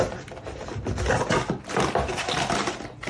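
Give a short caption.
Cardboard box and packaging being handled: the box and its inner tray lifted and shifted, with paper and plastic rustling and scraping in irregular bursts.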